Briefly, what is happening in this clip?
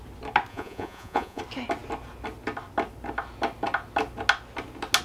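Hand screwdriver turning screws out of a wooden hive box.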